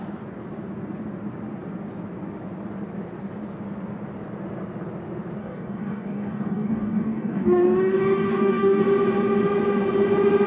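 A steam locomotive approaching out of sight: a steady low rumble grows louder, then about two-thirds of the way in its whistle sounds one long note for about three seconds, stepping up in pitch as it opens.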